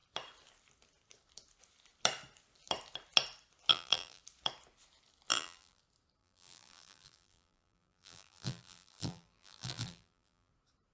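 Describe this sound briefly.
A plastic spoon stirring thick yogurt in a glass bowl: a run of short scrapes and clicks against the glass.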